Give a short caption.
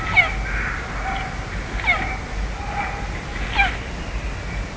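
An animal giving four short calls at even intervals, each one dropping quickly in pitch.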